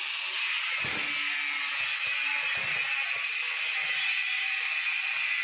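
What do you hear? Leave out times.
Angle grinder with a cut-off disc cutting through a roll-formed black-coil steel shutter strip.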